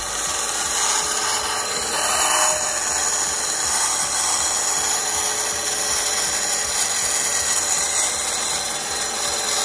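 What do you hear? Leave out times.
Band saw running and cutting a curve through 3/8-inch plywood, a steady sawing noise throughout.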